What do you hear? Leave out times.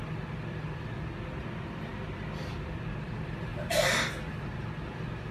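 Scania K280UB bus with its 9.3-litre five-cylinder DC9 diesel running steadily under way, heard from inside the passenger cabin.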